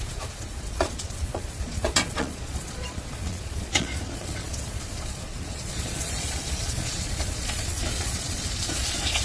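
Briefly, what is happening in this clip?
Salted anchovies sizzling as they fry in oil in a metal pan, with a spoon clicking against the pan as the fish are turned.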